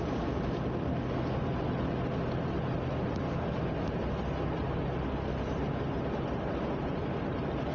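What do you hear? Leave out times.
Steady driving noise of a car heard from inside its cabin: engine hum and tyre-on-road rumble at cruising speed.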